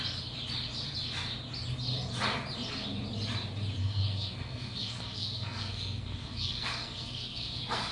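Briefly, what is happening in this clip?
House sparrows chirping.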